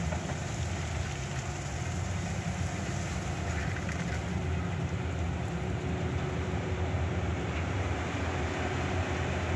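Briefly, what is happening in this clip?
Yanmar HS2000 sugarcane harvester working through standing cane: its 187 hp diesel engine runs steadily under load, mixed with the noise of the cutting and chopping gear.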